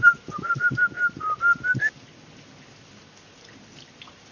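A quick whistled tune of about a dozen short notes over two seconds, rising on the last note, with a light tap under each note; then it stops.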